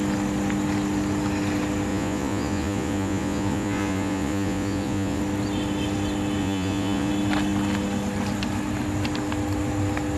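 Steady electrical hum of high-voltage substation equipment at a 220 kV substation: a low drone made of several steady tones that holds unchanged throughout.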